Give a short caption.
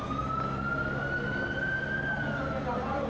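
Police car siren sounding.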